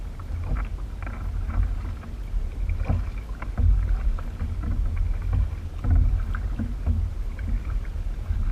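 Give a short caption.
Double-bladed kayak paddle dipping and pulling through calm water, with irregular small splashes and drips over a steady low rumble.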